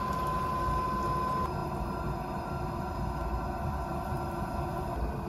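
Electric potter's wheel running with a steady motor whine over a low rumble while wet clay is thrown on it. The whine steps slightly lower and quieter about one and a half seconds in.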